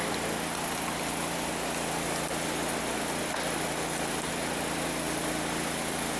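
An engine running steadily, an even low hum, with two light clicks, one just after the start and one about three and a half seconds in.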